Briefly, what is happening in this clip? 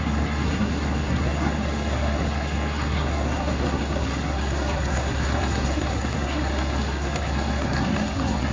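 The engine of a small vintage Caterpillar crawler bulldozer running steadily as the machine drives along, its pitch shifting slightly a few times.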